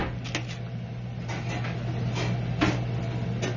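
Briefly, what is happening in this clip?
Hot oil bubbling and sizzling in a small electric deep fryer as cut sticks fry in its wire basket. Metal tongs click and tap against the basket and bowl throughout.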